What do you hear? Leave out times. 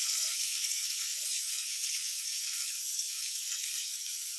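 Chopped onions sizzling in hot oil in a steel kadai.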